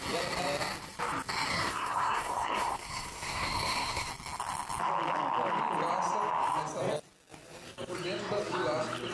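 Indistinct voices of several people talking, with no clear words, broken by a brief near-silent gap about three-quarters of the way through.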